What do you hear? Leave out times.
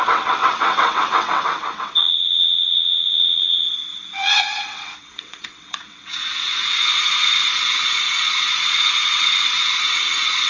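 Sound decoder of an H0 model Prussian G 8.2 steam locomotive: steady rhythmic chuffing as it runs.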